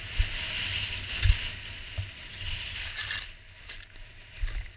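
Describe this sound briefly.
Skis sliding and scraping over packed snow at speed, with wind buffeting the microphone and irregular low thumps as the skis ride over bumps.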